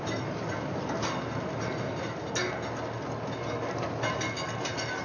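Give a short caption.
Tractor engine running while a trailed potato digger works, with its rattling elevator and potatoes and clods clattering in many quick knocks.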